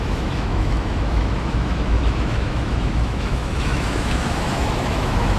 Berlin: Vermessungspunkt Maybachufer / Bürknerstraße - Klangvermessung Kreuzkölln ::: 14.08.2010 ::: 12:31
14 August 2010, ~13:00